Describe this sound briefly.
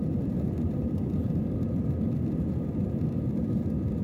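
Cabin noise inside a jet airliner taxiing: the engines run at low power with a steady rumble and a faint hum.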